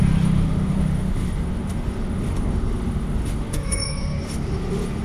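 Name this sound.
engine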